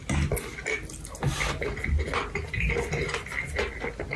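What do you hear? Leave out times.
Close-up mukbang eating sounds: a person chewing and swallowing mouthfuls of spaghetti and sausage with soft, wet mouth clicks and smacks. Now and then there is a sharper click.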